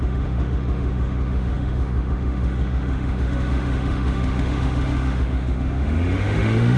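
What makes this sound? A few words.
snowmobile engine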